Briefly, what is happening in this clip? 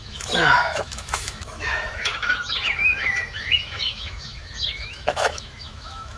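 Small birds chirping and singing all through, with a few sharp knocks and clicks from the dish bracket parts being handled.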